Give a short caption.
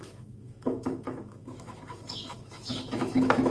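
Wire whisk beating a thick egg, butter, peanut butter and honey mixture in a ceramic bowl.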